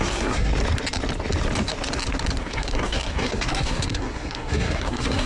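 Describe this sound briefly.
Mountain bike ridden fast down a rough dirt trail: tyres rolling and skittering over dirt and rocks, with dense clattering from the bike and wind buffeting the helmet camera.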